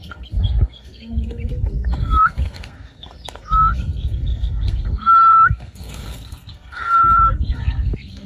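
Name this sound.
parakeet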